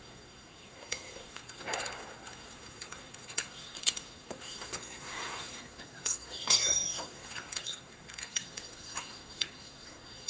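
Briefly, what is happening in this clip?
Air hissing out of a motorcycle front tyre through its open valve as the old tyre is deflated.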